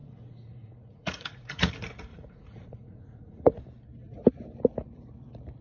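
Handling noise from a phone camera being set down on the floor: a quick burst of clattering clicks, then three separate sharp knocks.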